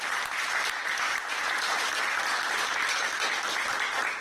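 Audience applauding: many people clapping together in a dense, steady run.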